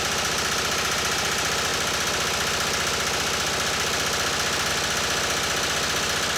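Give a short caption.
Lister LT1 single-cylinder air-cooled diesel engine running steadily.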